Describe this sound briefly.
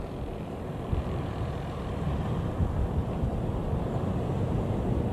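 British Airways Boeing 777-200ER taxiing after landing, its General Electric GE90 engines giving a steady low rumble, mixed with wind buffeting the microphone.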